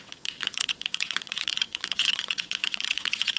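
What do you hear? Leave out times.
Custom mechanical keyboard, a DriftMechanics Austin with lubed Silk Olivia switches on an FR4 plate, GMK Demon Sword keycaps and screw-in stabilizers, typed on quickly and steadily.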